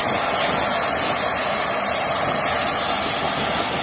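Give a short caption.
Loud, steady rushing noise of aircraft turbine running on a flight line.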